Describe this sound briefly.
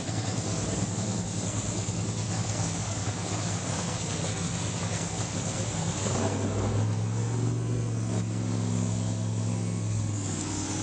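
Top Fuel dragster's supercharged V8 running in a pit warm-up, idling with a steady low note.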